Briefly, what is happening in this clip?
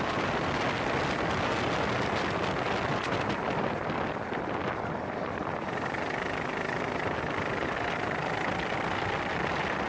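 Racing kart engine running hard with heavy wind rush over the onboard microphone.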